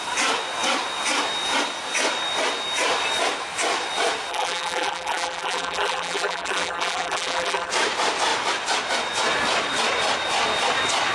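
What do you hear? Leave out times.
ČSD class 475.1 "Šlechtična" two-cylinder steam locomotive working away with its train.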